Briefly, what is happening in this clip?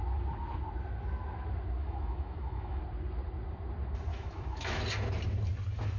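Soundtrack of a projected short film.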